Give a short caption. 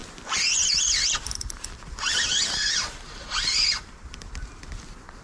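Spinning reel worked in spurts while a hooked pike is played.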